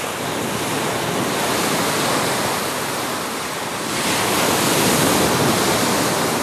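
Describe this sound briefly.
Ocean surf washing onto a sandy beach.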